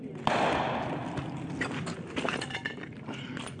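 A sudden loud blast about half a second in, echoing off the surrounding buildings for over a second, followed by several scattered sharp cracks: combat fire close to the front line.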